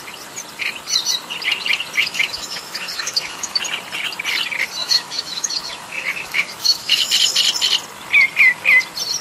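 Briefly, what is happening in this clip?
Small birds chirping and singing.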